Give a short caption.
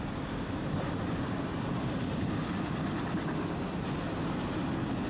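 Freight train of autorack cars rolling past close by, its wheels running steadily on the rails.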